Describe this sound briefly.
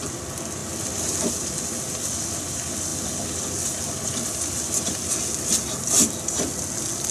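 Melting cheese and milk sizzling in a nonstick frying pan over a gas flame while being stirred with a silicone spatula.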